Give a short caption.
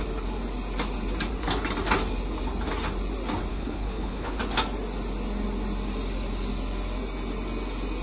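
JCB tracked excavator's diesel engine running steadily under digging work.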